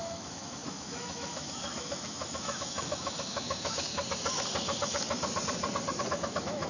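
Miniature-railway steam train running on the track: a rapid, even beat builds up about two seconds in and fades near the end, over a steady hiss.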